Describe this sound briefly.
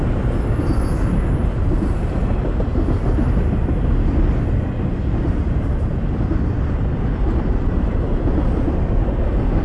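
Intermodal freight train cars rolling past close by: a loud, steady rumble of steel wheels on rail, with brief high wheel squeals several times.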